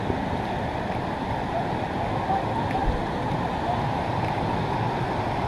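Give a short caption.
Small forest stream running over rocks and little cascades.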